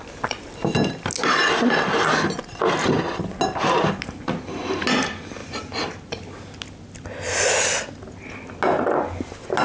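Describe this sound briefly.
Close-miked chewing of soft steamed chicken momo dumplings, with many wet mouth clicks and smacks.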